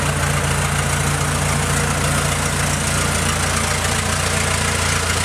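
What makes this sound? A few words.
engine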